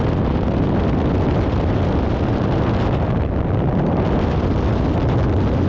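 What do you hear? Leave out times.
Loud, steady wind buffeting the microphone, a continuous low rumbling rush with no breaks.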